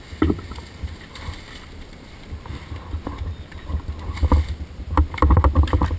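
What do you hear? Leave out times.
Wind rumbling unevenly on a helmet-mounted microphone, with scattered knocks, rustles and handling noise from a tree climber moving about.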